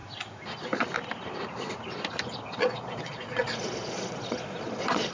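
Hand tools working on a motorcycle's engine drain plugs: a scattered series of light, sharp clicks and knocks, about seven, over faint background noise.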